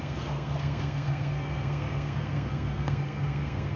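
A steady low hum, with a faint click about three seconds in.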